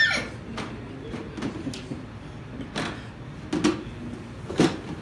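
A toddler handling a plastic toy kitchen: sharp clacks of its small oven door and buttons about three seconds in, again just before four seconds and near five seconds. A short high sound falling in pitch opens the stretch.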